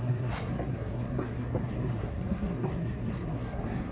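Dry-erase marker squeaking and scratching across a whiteboard as words are written, in many short, faint strokes over a steady low room hum.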